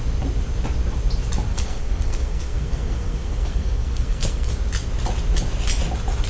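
Dog claws clicking on a hardwood floor: a run of quick, light ticks that grows busier in the second half, over a low steady hum.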